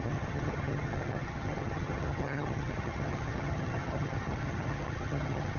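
Rivian R1T's cabin climate-control blower running at full speed on maximum cold, a steady rush of air from the dashboard vents.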